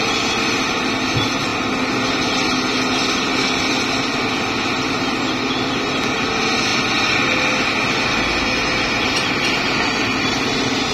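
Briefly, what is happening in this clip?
Diesel engines of a Hitachi crawler excavator and a loaded dump truck running with a steady, even drone.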